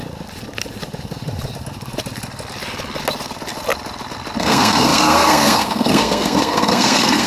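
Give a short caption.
Enduro motorcycle engine heard from on board while racing, revving up and down through the gears.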